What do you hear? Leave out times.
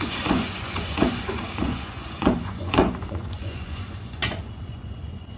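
Tomato purée sizzling as it fries in hot oil in a pan, while a wooden spatula stirs it and knocks against the pan several times.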